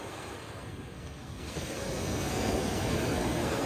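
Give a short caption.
Sea waves washing in as surf.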